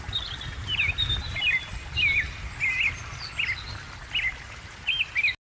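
Small songbirds chirping in a quick run of short, high notes, two or three a second, over a low background rumble. The sound cuts off suddenly near the end.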